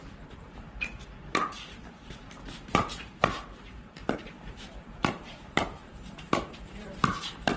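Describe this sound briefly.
A doubles pickleball rally.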